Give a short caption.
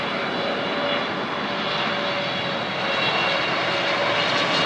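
Boeing 777-300ER on final approach with its twin GE90-115B turbofans running.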